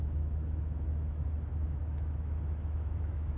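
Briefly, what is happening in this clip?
A motor or engine running steadily with a loud low hum.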